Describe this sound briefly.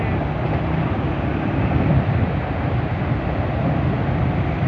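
Steady rushing noise of the flooded Chenab River's fast current swirling past concrete bridge piers, with a low rumble underneath.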